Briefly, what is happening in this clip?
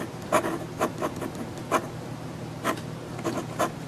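Fountain pen nib scratching across Strathmore 400 sketch paper in many quick, irregular strokes as it scribbles and hatches.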